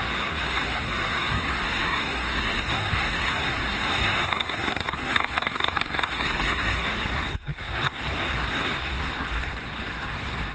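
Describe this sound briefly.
Off-road motorcycle engine running at speed, heard from on board, with heavy wind rush on the microphone.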